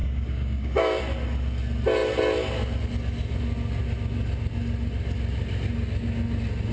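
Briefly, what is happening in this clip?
Freight train rolling past: a steady low rumble of wheels on the rails.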